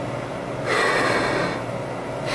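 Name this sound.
breathing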